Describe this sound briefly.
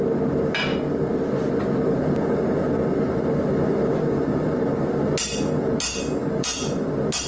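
Hand hammer striking the top die of a spring fuller, necking down red-hot steel bar stock on an anvil.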